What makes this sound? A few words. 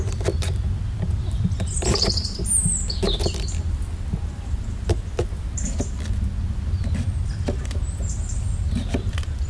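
knife chopping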